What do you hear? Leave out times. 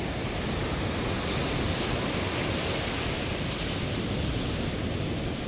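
Sea surf washing onto a sandy beach.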